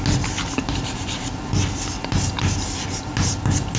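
Chalk writing on a chalkboard: a string of sharp taps and short scratches, irregularly spaced, as letters are written.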